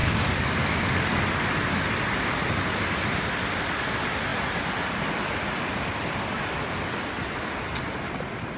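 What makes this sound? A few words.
river ice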